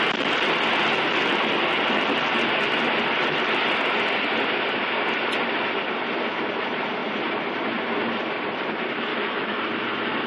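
Steady road and engine noise inside the cabin of a 1993 Mitsubishi 3000GT VR-4 cruising on the highway: a loud, even rush of tyre and wind noise over the hum of its twin-turbo V6.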